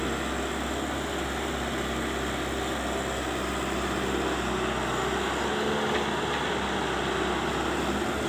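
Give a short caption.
Diesel engines of a wheeled excavator and a Nissan dump truck running steadily, with an even engine drone and no marked revving.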